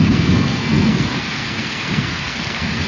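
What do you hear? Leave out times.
Heavy rain falling steadily in a thunderstorm.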